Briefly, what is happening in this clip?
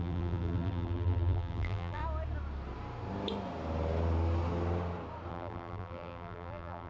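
A Volkswagen Jetta GLI's turbocharged four-cylinder engine accelerating hard.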